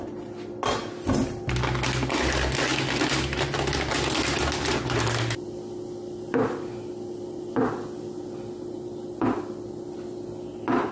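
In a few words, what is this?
plastic bag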